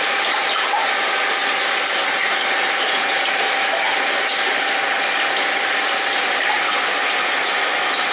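Reef aquarium water circulating: a steady wash of trickling, bubbling water with small scattered drips and pops, over a thin steady hum.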